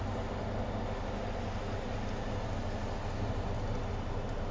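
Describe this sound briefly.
Engine and road noise of a moving AC sleeper bus, heard from inside its cab.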